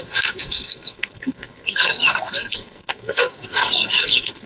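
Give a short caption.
Gray squirrel feeding right at the microphone: faint, irregular runs of small sharp clicks and crunches as it cracks and gnaws its food, with short silent gaps between runs.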